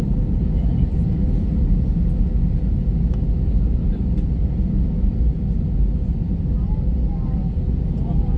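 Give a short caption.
Steady low rumble of an Airbus A320neo heard from inside the passenger cabin, with a faint steady hum over it.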